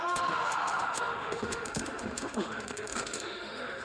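Pickup basketball in a large gym: a few sharp basketball bounces on the hardwood floor, the loudest about two seconds in, over distant, echoing voices.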